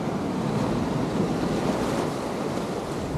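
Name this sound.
ocean waves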